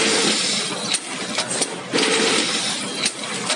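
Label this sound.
packing machine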